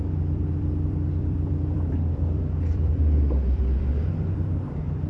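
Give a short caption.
Hydraulic press-in pile driver (Giken Silent Piler) and its power unit running steadily, a low engine drone, as it jacks a sheet pile into the ground. A few short, louder knocks come from the machine during the stroke.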